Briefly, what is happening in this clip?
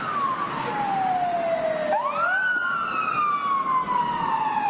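Fire truck siren wailing in slow cycles.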